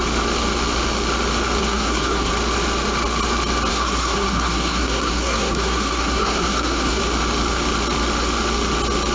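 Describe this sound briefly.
Harbor Freight Warrior bench grinder running steadily with a high whine, a small piece of steel held against its wheel to grind an angle on it.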